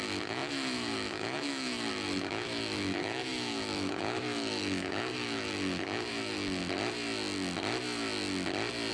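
Hillclimb motorcycle engine blipped over and over at the start line, the revs jumping up and falling away about once a second.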